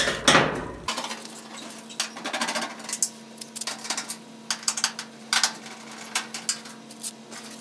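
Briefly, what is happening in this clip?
Scattered metallic clicks and clinks as the screws are taken out of a clothes dryer's sheet-metal back panel.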